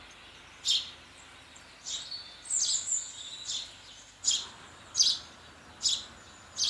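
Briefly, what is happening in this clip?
House sparrows chirping.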